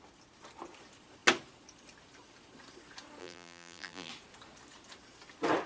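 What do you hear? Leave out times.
Small clicks and taps from raccoons eating cookies and a man handling cookies in a cardboard box.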